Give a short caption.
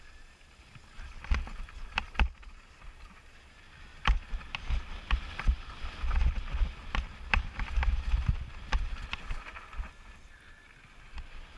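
Lapierre Spicy 327 full-suspension mountain bike descending a rough, rocky trail: frame, chain and suspension rattling, with repeated sharp knocks from rocks and bumps over a low wind rumble on the camera microphone.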